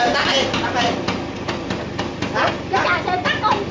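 Vintage Vespa scooter engine running with a rough, uneven clatter while the men try to switch it off, with indistinct voices over it.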